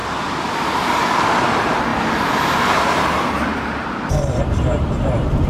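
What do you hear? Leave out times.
Car on a road.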